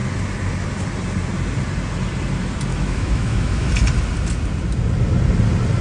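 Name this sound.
car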